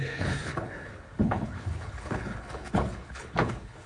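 A few separate hollow knocks of footsteps on wooden stairs while climbing, spaced irregularly about a second apart.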